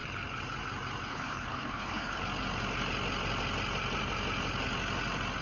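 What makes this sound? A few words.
diesel engine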